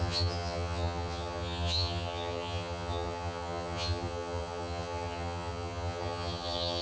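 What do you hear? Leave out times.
Songbirds singing.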